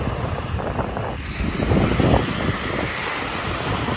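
Small surf waves breaking and washing up a sandy beach, with wind rumbling on the microphone.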